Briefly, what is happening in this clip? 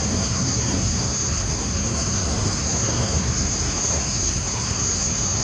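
Steady, high-pitched insect chorus that drones on without a break, over a low rumble.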